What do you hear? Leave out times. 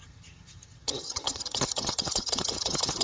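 Small metal clicks and clinks as nuts and bolts are fitted by hand to a seat swivel base.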